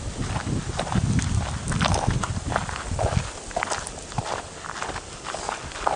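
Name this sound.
footsteps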